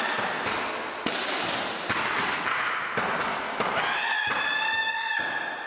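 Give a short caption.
Guitars being smashed with hammers: a dense run of loud crashing, splintering blows.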